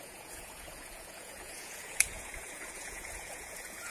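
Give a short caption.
Steady rushing and trickling of a small creek.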